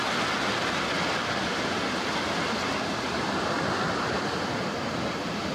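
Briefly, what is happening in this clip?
Rough sea surf: breaking waves and white water making a steady rushing noise.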